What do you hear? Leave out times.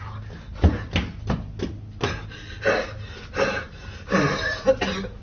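A man coughing and gasping for breath, out of breath and bent double.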